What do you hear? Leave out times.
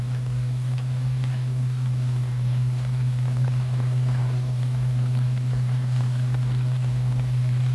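A low, steady oscillator tone driving the vibrating liquid in a cymatics experiment.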